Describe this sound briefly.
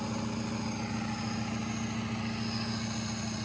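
A car engine idling steadily, its low, even hum unchanged throughout.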